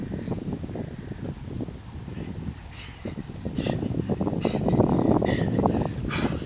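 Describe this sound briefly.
Wind buffeting the microphone.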